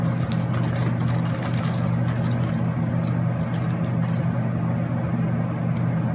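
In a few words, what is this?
ribbon spool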